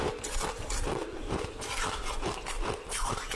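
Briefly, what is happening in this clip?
Chunks of freezer frost and ice being bitten and chewed, a rapid, irregular run of crisp crunches.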